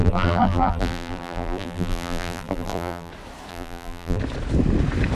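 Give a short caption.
Wind buffeting the camera microphone while a mountain bike rolls along a narrow dirt singletrack through close brush.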